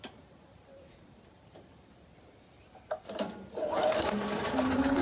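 Portable petrol generator being pull-started: a couple of clicks at the controls, then the recoil cord is yanked and the small engine turns over rapidly and loudly for about a second and a half before cutting off suddenly.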